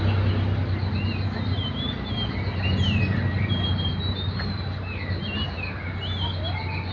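Small birds chirping and twittering in short, quick notes, over a steady high insect trill.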